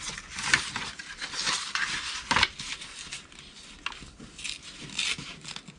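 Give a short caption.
A thin sheet of stamped paper rustling and crinkling as it is handled, with pieces torn off by hand.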